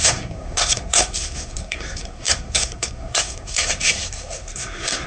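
Tarot cards being shuffled and handled, a run of irregular light snaps and clicks of card stock.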